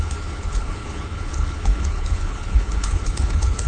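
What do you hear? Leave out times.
Typing on a computer keyboard: irregular key clicks as words are typed in, over a faint steady whine.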